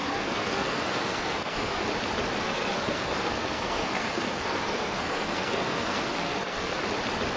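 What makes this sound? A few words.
stream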